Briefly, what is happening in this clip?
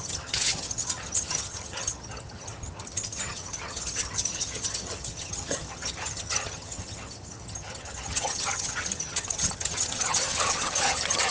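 Dogs play-wrestling on wood-chip mulch: paws scuffling and rustling through the chips.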